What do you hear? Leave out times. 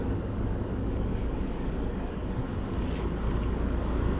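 Semi truck's diesel engine idling steadily, heard from inside the cab while the loaded truck sits on a weigh scale, with a few light clicks over the low rumble.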